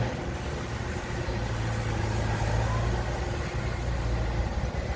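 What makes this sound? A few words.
diesel engine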